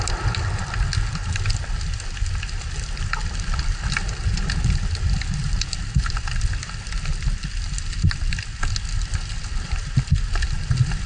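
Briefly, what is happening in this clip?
Underwater ambience picked up by a camera on a diver's speargun or mask: a low, uneven rumble of water movement with many scattered faint clicks and crackles.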